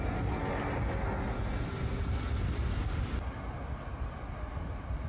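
Steady low rumble of outdoor noise with no distinct events, typical of engines and machinery on a construction site.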